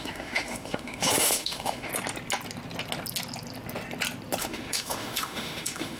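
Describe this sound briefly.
A person slurping and chewing thick, chewy spicy cold noodles topped with crispy fried-batter flakes. Irregular wet chewing clicks run throughout.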